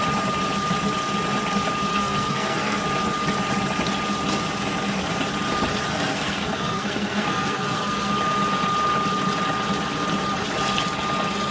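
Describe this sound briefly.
FAMAG IM 10 spiral dough mixer running steadily with a high whine over a motor hum, mixing pizza dough.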